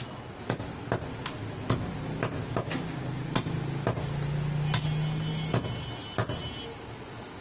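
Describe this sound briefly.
Large butcher's chopper striking through goat meat and bone onto a round wooden chopping block.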